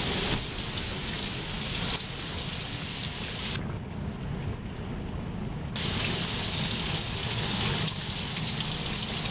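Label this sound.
rain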